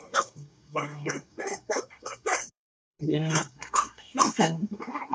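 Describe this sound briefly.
Young macaques screaming in several bouts of rapid, high squeals, with a few lower cries mixed in.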